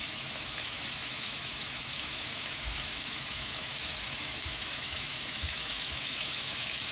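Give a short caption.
Onions frying in hot oil in a kazan for plov, a steady sizzle.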